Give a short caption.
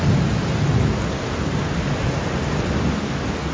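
Heavy rain falling steadily with thunder.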